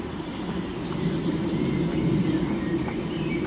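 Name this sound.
animal calls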